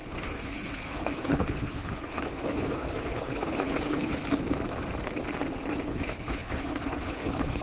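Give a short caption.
Mountain bike rolling over a loose gravel track: steady tyre crunch and rattle of the bike, with wind on the microphone.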